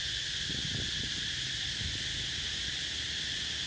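A chorus of cicadas singing in roadside trees: a steady, high-pitched, unbroken drone.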